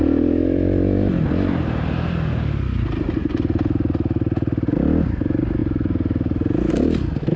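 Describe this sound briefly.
Dirt bike engine under the rider, revving up and falling back again and again as the throttle is worked through tight trail riding.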